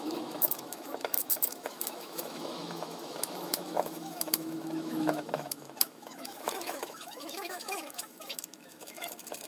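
Hand tools clicking and clinking on the bolts of a Yamaha Maxam scooter engine as a socket wrench is worked and parts are handled: a scattered run of sharp ticks and small metal knocks, busiest in the first half.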